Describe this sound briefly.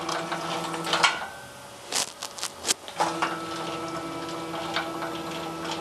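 Stepper motors driving a homemade CNC plasma table's gantry along its Y axis: a steady motor hum with a scatter of small rattling ticks as the gantry jumps up and down on its uneven travel.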